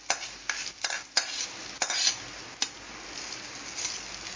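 Metal spoon scraping and knocking against a small metal pan, a run of sharp clicks, as hot coconut-oil tempering with mustard seeds, onion and curry leaves is tipped into a pot of aviyal. After about three seconds a steady sizzle takes over as the hot oil meets the gravy.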